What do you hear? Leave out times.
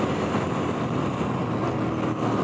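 Steady road and engine noise from inside a moving vehicle on a highway.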